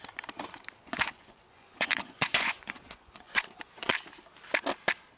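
Camera handling noise: irregular crunching scrapes and knocks, bunched about two seconds in and again near the end.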